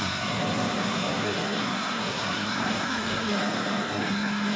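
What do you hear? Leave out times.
A large engine running steadily nearby with a low, even hum.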